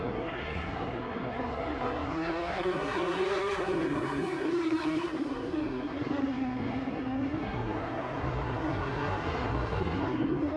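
Racing superbike engine at high revs: its pitch climbs for about four seconds and then drops sharply, as at a bike passing by. Slower rises and falls in engine pitch follow.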